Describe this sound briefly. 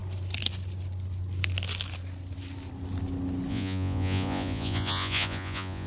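Dry bamboo leaves and stalks crackling and crunching in irregular sharp snaps as someone moves through dense leaf litter and weeds, over a steady low hum.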